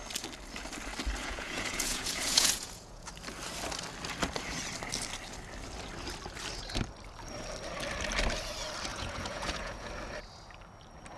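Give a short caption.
Radio-controlled scale crawler truck driving over rock and leaf litter, its drivetrain whirring and tyres scraping, with a stream trickling.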